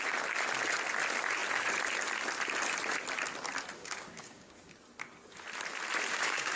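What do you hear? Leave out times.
A large audience applauding.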